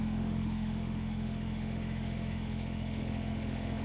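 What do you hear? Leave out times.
Compact tractor engine running.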